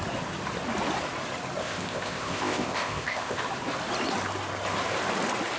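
Steady outdoor ambience of wind and water lapping along a waterfront, an even hiss with no distinct events.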